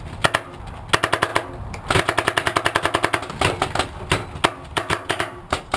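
Paintball markers firing: scattered sharp pops and short strings of shots, with a fast run of about ten shots a second lasting roughly a second, starting about one and a half seconds in.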